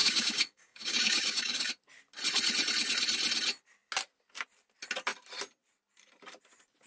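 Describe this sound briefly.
Angle grinder running against a metal bar in a vise, grinding the square section of a wheellock's main shaft.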